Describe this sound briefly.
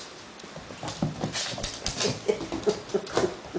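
A puppy at play.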